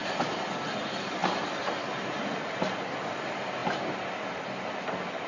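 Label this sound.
train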